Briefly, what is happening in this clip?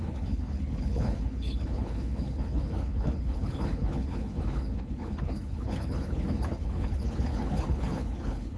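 Car driving on a rough unpaved road, heard from inside the cabin: a steady low engine and tyre rumble with scattered knocks and rattles from the bumpy surface.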